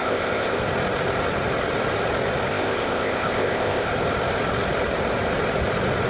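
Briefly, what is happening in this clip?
Vevor 5 kW diesel parking heater running steadily, a continuous whir of its fan.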